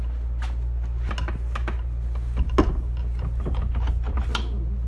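Scattered metal clicks and clunks as a lathe hollowing rig's bars and clamp are handled and set into a wall-mounted holder, the loudest knock about three seconds in, over a steady low hum.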